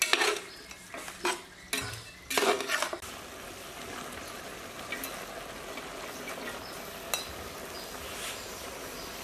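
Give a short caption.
A metal spoon stirring meat in a large aluminium pot, scraping and knocking against the pot in quick, irregular strokes, with food sizzling underneath.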